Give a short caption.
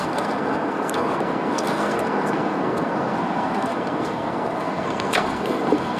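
A wrench on a spring-loaded serpentine-belt tensioner and a ribbed belt being worked onto the pulleys by hand, engine off.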